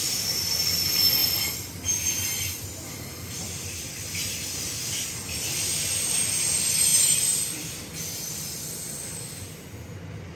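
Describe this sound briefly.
A long freight train's open ore wagons roll past on curved track. Their wheels give a high-pitched squeal over a low rumble and rattle.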